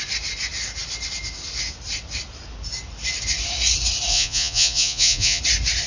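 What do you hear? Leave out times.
Wet bristle brush scrubbing tannin rust remover onto a cast iron mortar.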